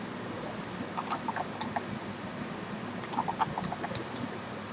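Computer mouse and keyboard clicking in two quick runs of small clicks, about a second in and again around three and a half seconds in.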